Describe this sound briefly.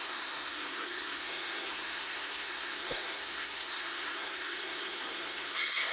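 Stand-mounted electric diamond core drill running steadily, its water-cooled core bit cutting into a concrete floor. The motor whine wavers slightly in pitch as the bit is fed in.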